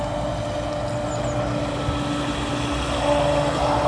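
Electric motor of an RC Miss GEICO model speedboat running with a steady whine as the boat spins in tight circles and then runs across the water, getting a little louder about three seconds in.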